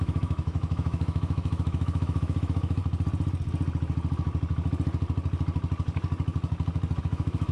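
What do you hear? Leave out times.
Motorcycle engine running steadily at low speed while the bike is ridden over a rocky dirt trail, heard from on the bike.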